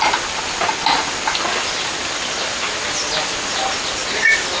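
Small handling clicks as an angle grinder's plug is pushed into a wall socket, with one sharp click about a second in. A short high chirp sounds once near the end over a faint steady hiss.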